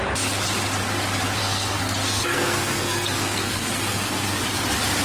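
Oil sizzling in a large pilaf kazan, with rice heaped over carrots frying in the oil, as a steady hiss.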